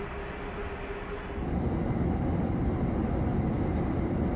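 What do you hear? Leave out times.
Steady Airbus A380 cabin noise in cruise: first a hiss with a faint steady hum.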